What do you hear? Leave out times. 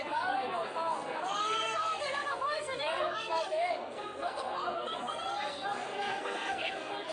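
A crowd of many people talking and shouting over one another in a reverberant church hall: the uproar of a scuffle breaking out in the congregation, heard through a phone recording.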